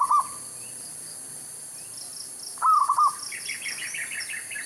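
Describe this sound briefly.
Zebra dove (merbuk, perkutut) cooing.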